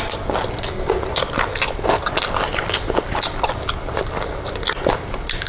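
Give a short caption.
A person eating close to the microphone, biting and chewing spicy chicken curry off the bone and mouthfuls of curry rice eaten by hand, with a steady stream of small mouth clicks throughout.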